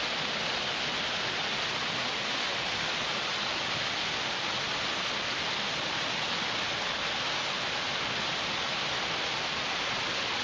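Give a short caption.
A mountain stream rushing over rocks in a small cascade.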